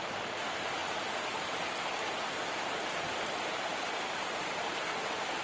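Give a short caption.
Steady rushing of running water, an even hiss with no change throughout.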